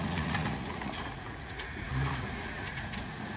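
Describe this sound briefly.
Modified Jeep Wrangler's engine running at low revs as it crawls slowly over boulders, with scattered sharp clicks and knocks from the rig working over the rock.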